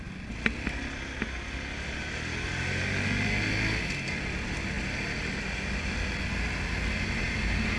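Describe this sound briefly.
Motorbike engine pulling away.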